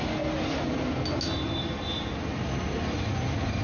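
Steady low background rumble with one sharp metal clink about one and a half seconds in, as small parts are handled at a motorcycle's front brake.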